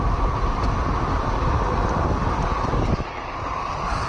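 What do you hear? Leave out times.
Steady rush of wind over the microphone with the drift trike's wheels rolling on asphalt at speed on a downhill run.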